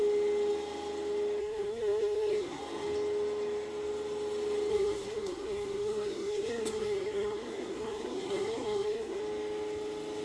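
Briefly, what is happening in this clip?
Electric ATV winch motor running steadily with a whine under load, winching a 205-pound Lund WC12 aluminum boat up onto a truck rack. A few light knocks sound as the boat moves.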